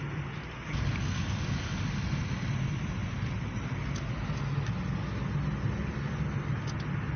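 A car's engine and road noise heard from inside the cabin while it drives in traffic, a steady low hum that gets louder about half a second in.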